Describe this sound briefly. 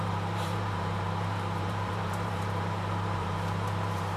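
Microwave oven running mid-cycle: a steady, even low hum with a fainter higher whine over it, and a couple of faint ticks.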